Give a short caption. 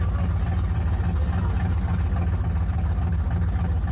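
5th-generation Chevrolet Camaro engine idling steadily close by, a deep, even rumble with no revving.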